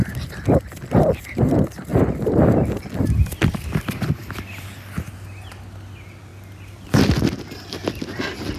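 Children bouncing on a backyard trampoline: rhythmic thuds on the mat about twice a second for roughly four seconds, then a quieter stretch and one loud thump near the end.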